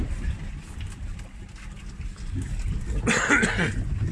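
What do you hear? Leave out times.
Steady low rumble of the fishing boat and wind buffeting the microphone on the open sea.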